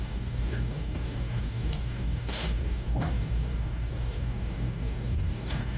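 Steady background hiss and low hum, with two brief sharp clicks near the middle.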